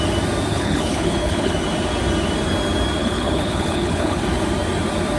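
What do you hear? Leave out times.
Agfa Arkana 125 plate processor running steadily as its rollers feed a processed printing plate out onto the exit table.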